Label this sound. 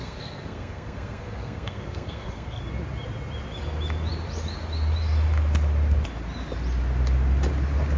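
bird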